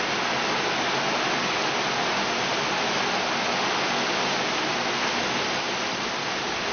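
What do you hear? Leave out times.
Heavy rain pouring down on roofs, trees and a flooded road, a dense, steady hiss.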